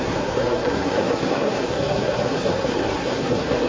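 Steady rumble and hiss of a moving bus heard from inside the cabin: engine and road noise at an even level.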